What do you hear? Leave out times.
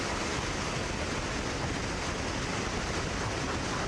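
Wind rushing over the microphone and road noise from a Honda VTR250 cruising at about 120 km/h on an expressway, with a steady drone from its V-twin engine underneath.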